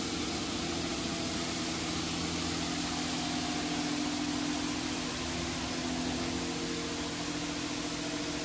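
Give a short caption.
NCS/Ryko Radius touch-free car wash spraying high-pressure water jets from its overhead gantry arm onto a foam-covered car.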